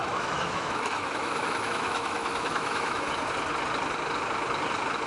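Steady idling of the emergency vehicles' engines, heard over general street noise.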